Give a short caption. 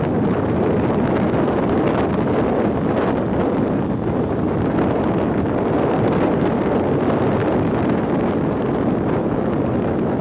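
Wind rushing over the microphone of a camera on a motorcycle moving at road speed, a steady loud rush mixed with road and engine noise.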